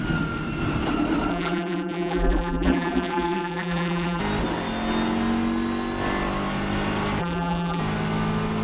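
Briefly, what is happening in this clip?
BMW M6 GT3 race car's twin-turbo V8 at full throttle, heard from inside the cockpit: the engine note climbs through the gears with several upshifts.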